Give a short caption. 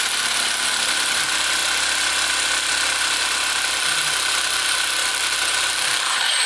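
Cordless power drill boring a hole overhead into a ceiling, running steadily at full speed.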